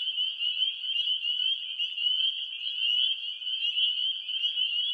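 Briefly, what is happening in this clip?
A dense chorus of many frogs calling at once, a high-pitched continuous trilling that holds steady without pause.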